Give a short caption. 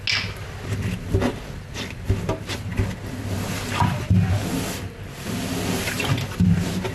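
Liquid detergent dripping onto a sponge in a stainless steel sink, with scattered small taps and drips.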